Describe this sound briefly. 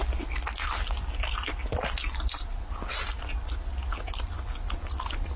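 Close-miked biting and chewing of crispy food: a dense run of irregular crunches and small crackly clicks, with a steady low hum underneath.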